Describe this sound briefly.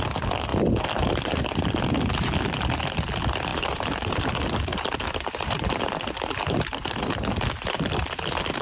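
Rain falling steadily, with many separate drops heard.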